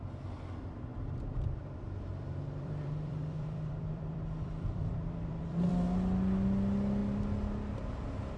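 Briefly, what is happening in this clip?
2005 Chrysler Crossfire's V6 engine heard from inside the cabin, pulling under acceleration with its pitch slowly rising.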